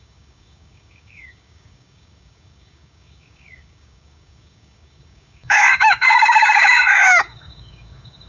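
Red junglefowl rooster crowing once, a short crow of under two seconds that starts about five and a half seconds in, breaks briefly near its start and cuts off abruptly. Two faint short chirps come before it.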